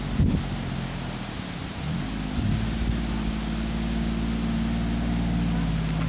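John Deere Gator utility vehicle's engine running, rising in pitch about two seconds in as it picks up speed, then holding steady. A brief low thump comes about half a second in.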